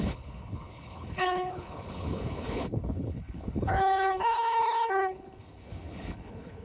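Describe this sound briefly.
Passing trains sounding two-tone horns in a rapid succession of short clips.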